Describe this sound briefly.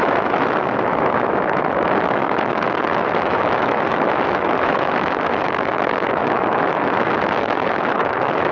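Air rushing over the onboard camera's microphone of a radio-controlled model plane in flight.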